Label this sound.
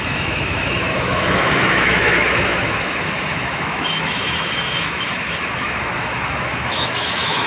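road traffic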